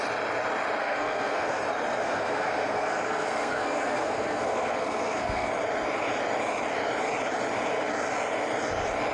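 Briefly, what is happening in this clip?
Propane hand torch burning with a steady, unbroken rush of flame, held on a copper boiler end plate to heat it to red heat for annealing.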